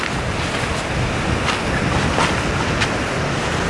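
Wind rumbling on the microphone over the steady wash of surf breaking on rocks below a sea cliff, with a few faint clicks.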